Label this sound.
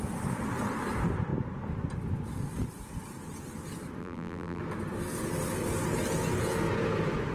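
whetstone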